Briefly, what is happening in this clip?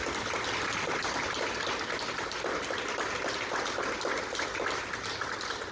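Audience applauding.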